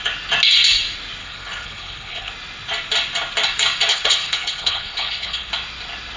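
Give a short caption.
A steel spanner clinking against nuts and bolts as they are tightened down onto a steel wheel's centre: scattered sharp metal clinks, scrapes and quick runs of ticks.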